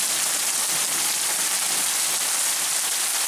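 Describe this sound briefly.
Heavy rain pouring down in a thunderstorm, a loud, even hiss of downpour.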